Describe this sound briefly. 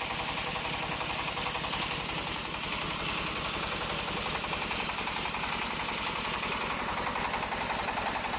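26 hp single-cylinder ZS1110 diesel engine running steadily with a rapid, even knock, belt-driving an air compressor pump.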